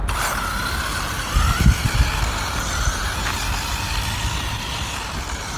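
WLtoys A959-B 1/18-scale RC buggy's brushless electric motor whining as it drives at speed, the pitch rising and falling with the throttle, over a low rumble with a few thumps about one and a half seconds in.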